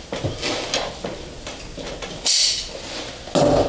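Side cutters working at the stapled fabric border of an upholstered chair seat: small metal clicks, a short rasping burst about two and a half seconds in, and a thump near the end.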